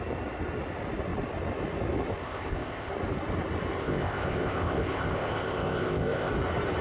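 Motor scooter running at steady cruising speed, its engine hum mixed with wind rushing over the microphone.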